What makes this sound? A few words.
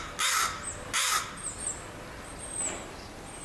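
bird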